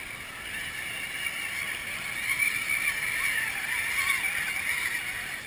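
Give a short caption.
Radio-controlled scale 4x4 crawler trucks wading through muddy water: water sloshing around their wheels with the faint whine of their electric motors and gears, wavering in pitch, and a few light clicks.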